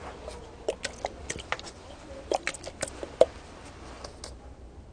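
Fingernails tapping on and handling a spray bottle close to the microphone: a quick run of crisp clicks and taps, thinning out near the end.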